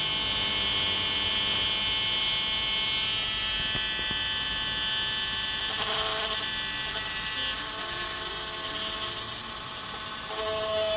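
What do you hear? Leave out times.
Small electric polishing tool running with a steady high whine while the edges of a cut-down SIM card are polished.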